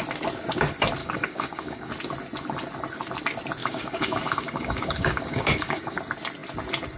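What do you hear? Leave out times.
Pot of soup bubbling at a steady boil, with continuous small pops and crackles.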